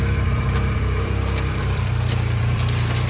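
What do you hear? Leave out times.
A motor vehicle's engine running.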